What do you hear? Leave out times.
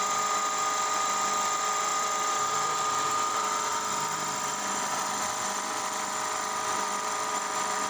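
Milling machine running with a small end mill cutting a lengthwise groove into a metal shaft: a steady machining whine with several held tones.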